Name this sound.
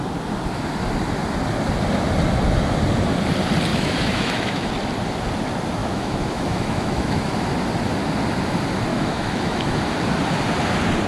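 ocean surf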